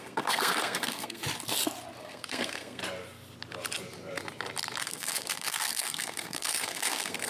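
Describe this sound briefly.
A cardboard trading-card box is opened by hand and its plastic-wrapped pack is crinkled and torn open.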